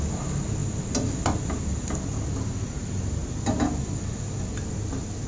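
Slotted spatula clicking and scraping against a frying pan as lightly browned sliced onions are stirred and lifted out of hot mustard oil: a few separate sharp clicks over a steady low hum.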